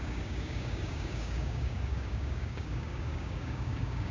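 Steady low rumble of motor vehicle noise.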